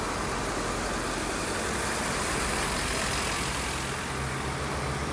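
City traffic heard from a moving bicycle: the diesel engine of a bus alongside gives a steady low hum over a constant rush of road noise. The low hum grows louder near the end.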